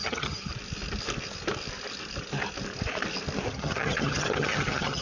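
Yeti SB 4.5 mountain bike rattling and clattering down a steep, rough trail, with irregular knocks and clicks from the bike, heavier from about four seconds in.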